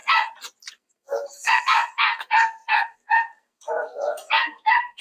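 A dog barking repeatedly, several short barks half a second in three quick runs.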